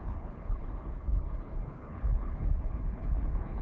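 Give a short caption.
The four jet engines of Air Force One, a Boeing 707 (VC-137C), running at taxi power as the plane rolls toward the microphone.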